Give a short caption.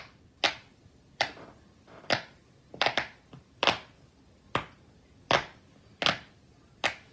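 Bubbles of a silicone pop-it fidget toy being pressed through one by one.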